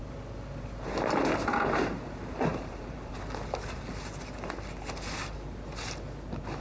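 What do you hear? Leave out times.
Cardboard LP record sleeves being shuffled and flipped through by hand: soft slides, rustles and taps in a few short clusters.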